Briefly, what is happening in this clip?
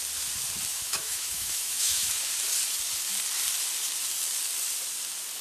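Beef burger patties and tomato slices sizzling on the hot ground-steel plate of a gas plancha, a steady frying hiss.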